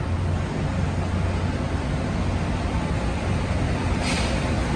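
Steady low hum and rumble of a commuter train standing at the platform, with a short hiss about four seconds in.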